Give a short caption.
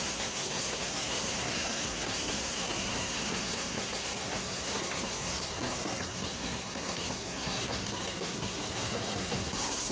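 Puffing Billy Railway's narrow-gauge NA-class steam locomotive 14A working past with a fast, rhythmic exhaust beat.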